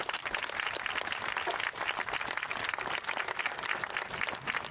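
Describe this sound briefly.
Audience applauding.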